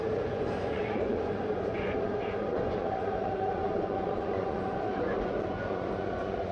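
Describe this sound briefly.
Light-rail tram heard from inside the driver's cab.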